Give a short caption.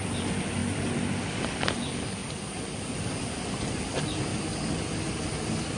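Steady running water from rainwater draining off the rain-soaked landslide slope. A thin high hiss holds steady above it throughout.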